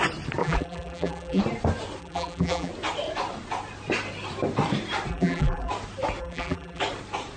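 Irregular soft thumps and knocks of someone walking with a handheld camera, with faint voices in the background.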